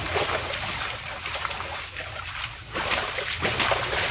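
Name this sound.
wild boar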